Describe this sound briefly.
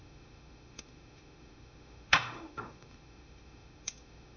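Sharp clicks of a flat-head screwdriver pushing a crimped contact into a red Anderson Powerpole housing.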